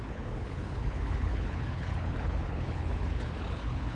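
Steady road traffic noise: a motor vehicle going by on the street, with a low engine rumble under the tyre noise.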